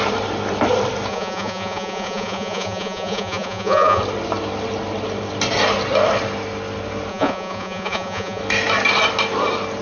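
A metal slotted spoon scraping in an aluminium cooking pot and clinking as a thick vegetable curry is served onto a ceramic plate: a few scattered scrapes and two sharp clinks, over a steady faint hum.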